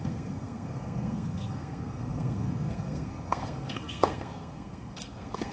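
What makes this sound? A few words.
tennis racket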